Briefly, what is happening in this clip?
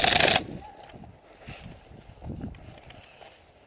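Airsoft M249 light machine gun firing two rapid bursts.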